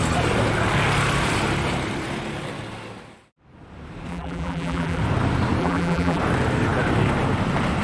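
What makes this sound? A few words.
traffic noise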